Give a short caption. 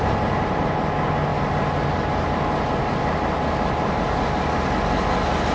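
Diesel locomotive running while moving freight cars.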